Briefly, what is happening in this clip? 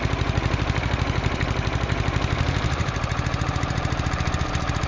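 Briggs & Stratton single-cylinder four-stroke lawnmower engine running steadily on a swapped-in spare carburettor.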